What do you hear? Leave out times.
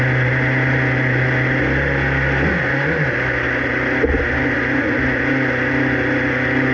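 Formula 1 car's turbocharged V6 engine idling right after start-up, with a steady pitch.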